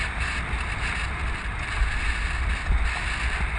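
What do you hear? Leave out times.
Wind rushing over the microphone of a moving camera.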